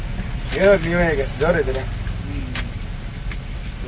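Truck engine running steadily, heard as a low rumble inside the cab. A man's voice comes in briefly about a second in.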